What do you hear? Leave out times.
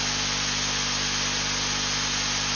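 Steady, even hiss with a low hum underneath, unchanging throughout: the recording's background noise.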